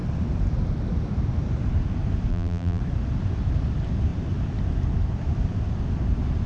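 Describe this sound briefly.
Wind buffeting the microphone: a steady, heavy low rumble with hiss over it.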